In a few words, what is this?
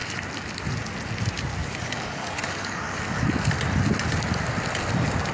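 wind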